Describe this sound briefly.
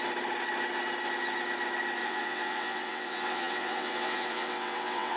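Ryobi BS904G 9-inch 2.5-amp band saw running, its blade cutting through a 2x4 as the wood is fed through, a steady motor hum under a rasping cut. The cutting noise eases off gradually through the cut.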